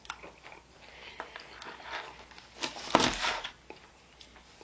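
Close crinkling and rustling of handled food packaging, with scattered small clicks. The loudest rustle lasts under a second, about three seconds in.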